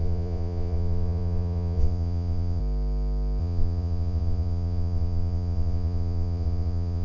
Utena, Lithuania, electric substatiom
small electric substation in the meadow. the first part of the recording - the ambience around, the second part - a close-up examination of electric field with coil pick-ups.
30 May